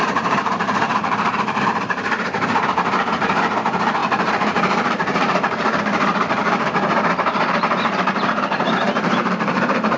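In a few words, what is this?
train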